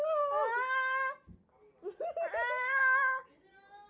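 A child wailing and whining in two long, high, wavering cries, the second starting about two seconds in.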